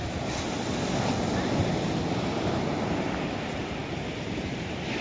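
Sea surf breaking and washing up on a sandy beach, with wind buffeting the microphone. The hiss of the wash swells about half a second in and again around five seconds in.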